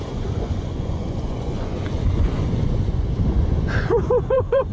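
Wind buffeting the microphone over the wash of surf on the beach. About four seconds in, a fast string of short, high, pitched calls starts, about five a second.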